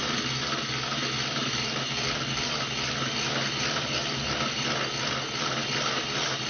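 Handheld electric mixer running steadily, its beaters whisking egg yolks and sugar in a glass bowl.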